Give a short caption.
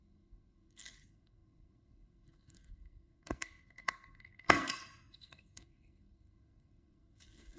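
Small plastic containers of glitter and beads handled over a tray of slime. Scattered clicks and short rustles as glitter is sprinkled out.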